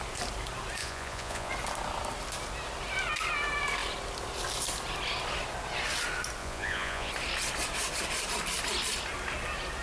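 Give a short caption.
Hand pruning shears snipping branches of an apricot tree: sharp clicks scattered through, some in quick clusters. Birds call briefly now and then in the background.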